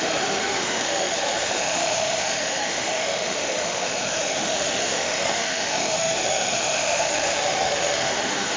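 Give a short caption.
Hair dryer running continuously at a steady speed: an even rushing blow of air and motor noise that does not change.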